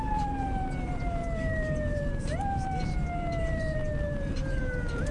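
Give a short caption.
Ambulance siren in a slow wail whose pitch keeps sliding down.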